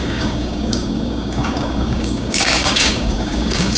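Eating boiled crawfish by hand: a single click at the start, then from about two and a half seconds in a run of sharp crackles and smacks of shell being broken and meat sucked out.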